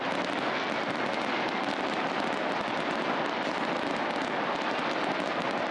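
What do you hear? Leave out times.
Aerial fireworks going off.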